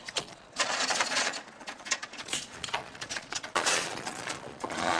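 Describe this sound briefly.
A run of loud bangs and crashes.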